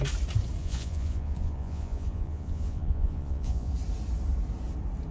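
Steady low rumble of a vehicle heard from inside its cabin while it creeps along in a highway traffic jam.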